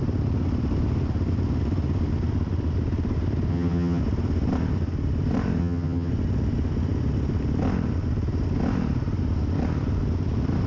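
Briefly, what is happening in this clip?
Several motocross dirt bikes idling at close range.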